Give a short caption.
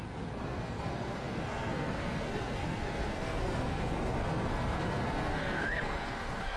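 Ocean surf washing in over a sandy beach, a steady rush of breaking and foaming waves heard from right at the waterline.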